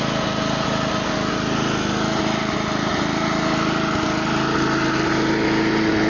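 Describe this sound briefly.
Murray push mower's Briggs & Stratton Classic 3.5 hp single-cylinder engine pull-started.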